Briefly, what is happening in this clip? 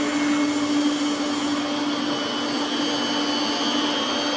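Electric multiple-unit passenger train running slowly and braking: a steady electric whine over a rumble.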